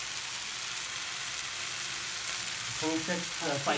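Chopped cabbage, capsicum, onion and tomato sizzling steadily in a hot non-stick frying pan.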